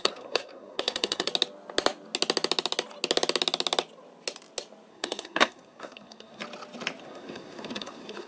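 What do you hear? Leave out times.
Wood chisel cutting a joint into a clamped wooden block: rapid runs of sharp taps in short bursts, with brief pauses between them.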